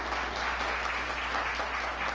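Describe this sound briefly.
Audience applauding.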